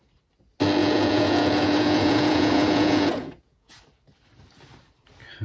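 Sewing machine stitching through cushion-cover fabric in one steady run of about two and a half seconds, its motor humming at an even pitch, then stopping sharply. A short low sound falling in pitch follows a couple of seconds later.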